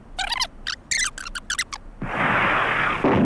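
Battle sound from war footage playing on a television: a short run of high, wavering chirps, then loud rushing noise from about two seconds in with a sharp blast a little after three seconds.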